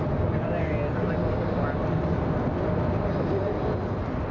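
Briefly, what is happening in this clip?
Steady outdoor street noise: a continuous rumble of traffic with a constant hum held throughout, and faint voices in the background.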